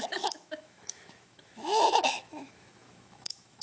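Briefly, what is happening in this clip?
A baby laughing hard in bursts of pitched squealing laughs.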